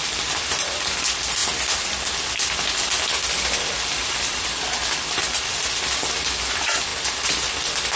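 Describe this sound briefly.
Fried rice sizzling on a hot electric grill plate, a steady hiss with scattered crackles and pops as the rice crisps into a crust (nurungji).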